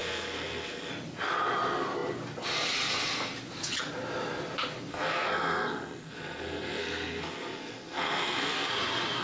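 A man breathing heavily, with about four loud, noisy breaths a couple of seconds apart, over the steady hiss of the recording.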